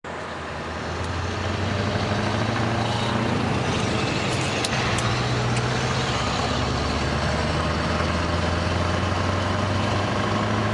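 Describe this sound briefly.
Scania 144 460's 14-litre V8 diesel running through a straight, unsilenced exhaust, heard from inside the cab as the truck drives.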